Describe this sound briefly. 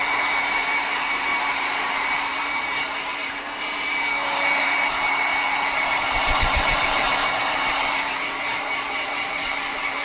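Handheld hair dryer blowing hair dry.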